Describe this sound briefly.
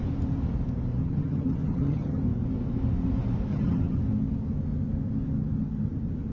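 Low rumbling drone with a steady low hum, an ambient sound-design bed of the kind used in horror trailers.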